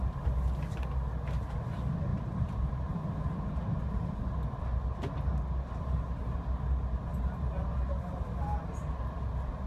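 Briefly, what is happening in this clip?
Inside a moving VIA Rail LRC passenger coach: the train running along the track with a steady low rumble. A faint steady whine sits above it, and a few sharp clicks come at irregular intervals.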